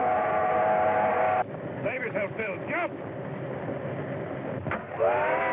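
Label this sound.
steam train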